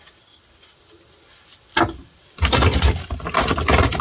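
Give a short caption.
Scrap small electric motors and transformers clattering and clinking against each other as they are picked through and handled on a heaped pile, in about six short bursts separated by pauses.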